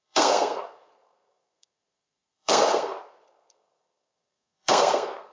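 Three 9mm pistol shots about two seconds apart from a Sig Sauer P320 X-Five firing Federal American Eagle 147-grain FMJ rounds, which the chronograph clocks just over 1,000 fps. Each is a sharp crack that dies away within about half a second.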